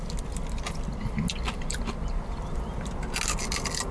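Biting and chewing crispy fried chicken with its crunchy coating crackling, with a denser run of crunches about three seconds in.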